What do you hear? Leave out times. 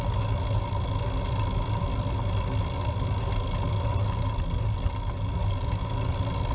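Steady road rumble and wind buffeting picked up by a bike-mounted action camera as the bicycle climbs, with a faint constant hum running under it.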